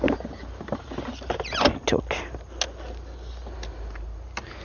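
Detachable battery pack being lowered into the battery compartment of a Revolt RV400 electric motorcycle: scattered knocks, clicks and scraping of the battery casing against the compartment, busiest about two seconds in.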